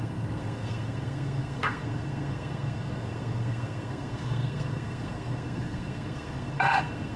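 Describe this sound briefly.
A few separate clinks of a serving spoon against plates and the pot as rice is dished out, over a low steady hum.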